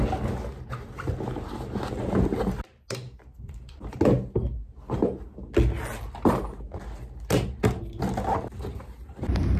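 Belongings being packed into a backpack on a desk: a string of light knocks, taps and rustles from about three seconds in, as things are picked up, set down and slipped into the bag. Before that there is only a steady background hum.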